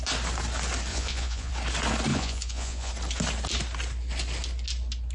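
White packing paper rustling and crinkling as it is unwrapped from small stone carvings by hand, with a few sharp knocks about a second apart.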